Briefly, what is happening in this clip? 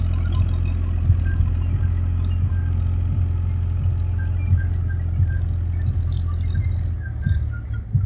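Powertrac 439 tractor's diesel engine running steadily as it pulls a loaded trolley.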